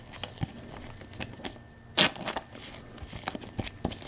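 Trading cards and their packaging being handled: quiet scattered clicks and crinkles, with a louder rustle about two seconds in.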